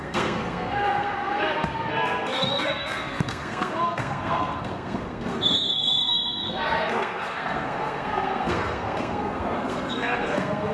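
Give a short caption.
A basketball game in an echoing gym: the ball bouncing on the hardwood-style floor with scattered thuds, under a mix of players' and spectators' voices calling out.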